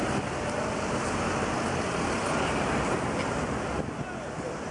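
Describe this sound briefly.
Wind buffeting a handheld compact camera's microphone over steady city street noise of traffic and crowds.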